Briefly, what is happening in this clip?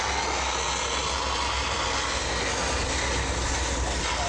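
Burning pickup truck, its cab fully alight, giving a steady loud rushing hiss with a few sharp crackles or pops, over a low rumble.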